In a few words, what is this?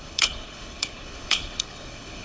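fish pounding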